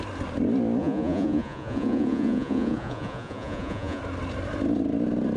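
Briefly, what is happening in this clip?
2018 KTM 250 XC-W two-stroke dirt bike engine revving up and dropping back over and over as the throttle is opened and chopped.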